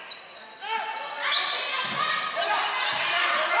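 Indoor volleyball rally in a sports hall: the ball is struck, shoes squeak on the court, and players and spectators shout, all echoing in the hall.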